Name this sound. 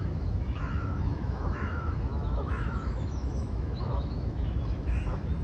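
birds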